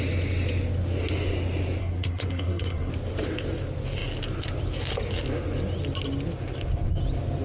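Climbing hardware (carabiners and quickdraws on a climber's harness) clinking in scattered sharp clicks, with scraping and rustling of hands, clothing and shoes on rock. Underneath is a steady low hum, and a dull thump comes shortly before the end.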